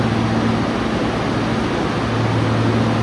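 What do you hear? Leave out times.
Steady hum and rush of an underground subway station with a stopped 3000S train idling at the platform. A low hum grows louder and fades a couple of times.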